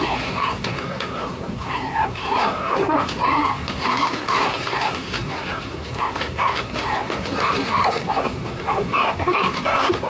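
Several Shih Tzu puppies about five weeks old whining and whimpering in short, high, overlapping cries that rise and fall. They have just been put into a new pen away from their mother.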